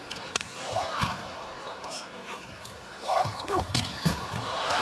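Indoor volleyball rally: sharp strikes of the ball, sneakers squeaking on the court, and crowd noise swelling near the end.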